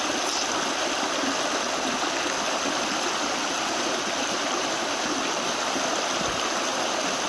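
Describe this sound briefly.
Small woodland brook running over rocks in shallow riffles: a steady rush of water.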